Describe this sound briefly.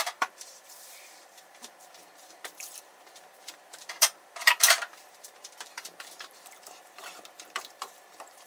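Cookware noises at a stove: a spatula and pot lids knocking, clinking and scraping against metal pans as food is stirred. The knocks are scattered.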